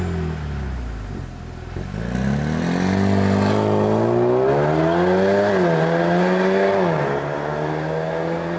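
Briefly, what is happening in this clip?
Mercedes-AMG GLB35's turbocharged 2.0-litre four-cylinder revved through its exhaust: two sets of three quick revs, each rising and falling in pitch.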